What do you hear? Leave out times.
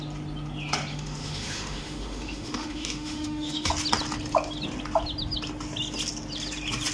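Young chicks peeping in short high cheeps while an Aseel hen clucks now and then, with occasional sharp taps as she pecks feed off the cardboard floor. A steady low hum runs underneath.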